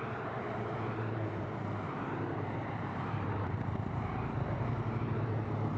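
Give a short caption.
A stream of motorcycles, sport bikes and a cruiser among them, riding past one after another, their engines blending into a steady hum.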